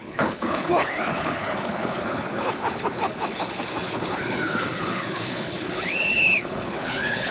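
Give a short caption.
Battery-powered children's ride-on toy car driving over a concrete driveway: the small electric motor whirring and the hard plastic wheels grinding on the concrete.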